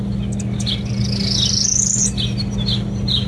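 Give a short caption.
Small songbirds calling.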